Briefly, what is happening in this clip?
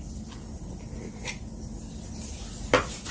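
Cardboard packaging and a plastic desktop phone stand handled by hand: scattered taps, clicks and short rustles of the box and paper.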